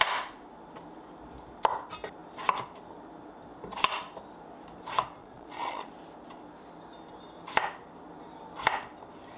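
Chef's knife slicing an onion on a wooden cutting board: about eight slow, unevenly spaced cuts, each a sharp knock of the blade reaching the board.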